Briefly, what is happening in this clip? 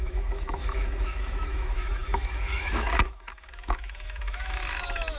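Steady wind rumble on a bike-mounted action camera's microphone while riding, with road and traffic noise underneath.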